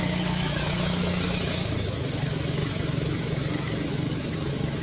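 Steady hum of a motor vehicle engine under a broad hiss, slowly fading.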